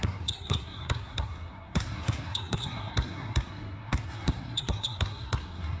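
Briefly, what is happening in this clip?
Basketball dribbled hard on a hardwood court in rapid, uneven series of bounces, with short high sneaker squeaks on the floor between them.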